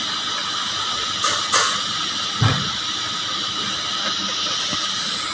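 Steady hiss of a TIG (argon) welding arc at about 60 amps on thin stainless steel pipe, with a few brief clicks and a short low thump about two to three seconds in.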